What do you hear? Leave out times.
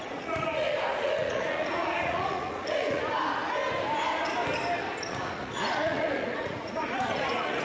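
A basketball being dribbled on a hardwood gym floor, with crowd voices and shouts echoing through the large gym.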